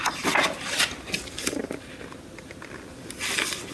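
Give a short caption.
A page of a large hardcover picture book turned by hand.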